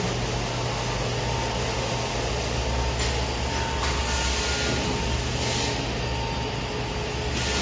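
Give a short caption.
IMAI F586C automatic PVC edge banding machine running.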